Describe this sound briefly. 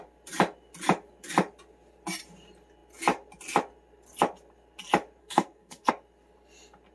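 Kitchen knife chopping stacked celery ribs into quarter-inch slices on a cutting board.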